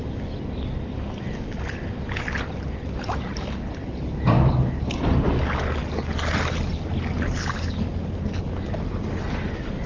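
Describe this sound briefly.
Outdoor pond-side sound with a steady low rumble on the microphone.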